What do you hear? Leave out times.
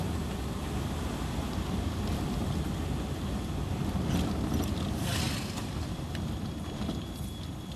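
Car driving slowly along a narrow lane, heard from inside the cabin: steady engine and road noise.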